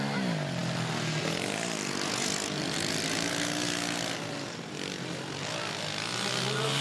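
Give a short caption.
Several 110cc four-stroke youth dirt bikes with automatic clutches racing round a motocross track. Their engines rev up and fall back again and again as the riders accelerate, shift and roll off over the jumps.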